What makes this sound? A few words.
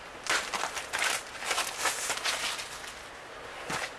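album packaging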